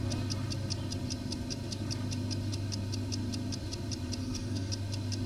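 A wall clock ticking faintly with a fast, even beat, over a low steady hum.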